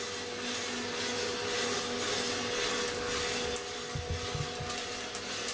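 Diedrich drum coffee roaster running, a steady whirring noise with a constant hum, and scattered faint sharp pops from the beans in first crack. A few low thumps come about four seconds in.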